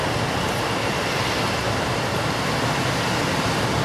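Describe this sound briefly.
Steady low rumble of outdoor background noise, like distant road traffic, with no distinct events.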